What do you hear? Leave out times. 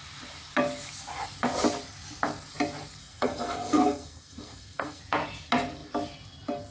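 Wooden spatula stirring a spice masala in a non-stick kadai, knocking and scraping against the pan at irregular intervals over a steady sizzle of frying onion and tomato in oil.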